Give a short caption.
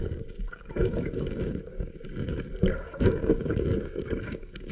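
Shallow lake water surging and sloshing over a pebble bed, heard through an underwater camera.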